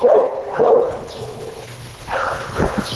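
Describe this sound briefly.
Dogs barking in shelter kennels, in clusters of two or three sharp barks.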